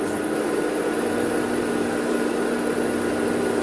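IBM PC XT (model 5160) with its original Seagate ST412 hard drive, running just after power-on: a steady whirring hum with a few held tones, and a low tone joining about a second in.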